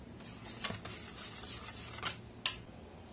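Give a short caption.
Wire whisk beating thick flour-and-egg batter in a stainless steel bowl.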